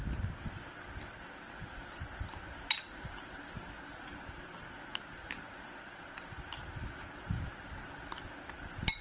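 A dry flour mixture being stirred in a bowl: soft rubbing and scraping, with a few sharp clinks of the utensil against the bowl.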